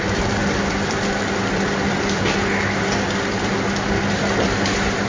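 Milk tea simmering in a steel saucepan, a steady fizzing and bubbling of the frothy surface, with a low steady hum underneath.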